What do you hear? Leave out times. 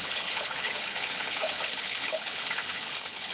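Sliced onions sizzling steadily as they fry in hot oil in a wide metal pan, with a few light clicks.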